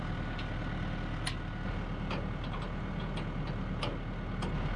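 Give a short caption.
New Holland T2420 compact tractor's diesel engine idling steadily, with scattered sharp metallic clanks and clicks from the rotary mower being hitched to the three-point linkage.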